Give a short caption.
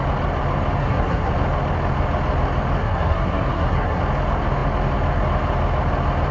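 Pickup truck engine running steadily at a low, even idle.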